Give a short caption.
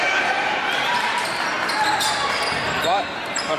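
Basketball game sounds in a school gymnasium: a ball dribbled on the hardwood court, with the crowd's and players' voices echoing around the hall.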